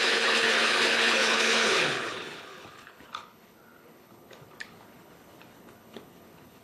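Countertop blender motor running steadily with a whine while it mixes a thick cream-cheese filling, then switched off about one and a half seconds in, its pitch falling as it spins down. After that there are a few faint taps of a spatula in the glass jar.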